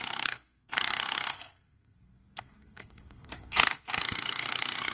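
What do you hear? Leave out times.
Milwaukee cordless impact wrench hammering on the top nut of a front strut assembly, its coil spring held in spring compressors. It runs in several bursts.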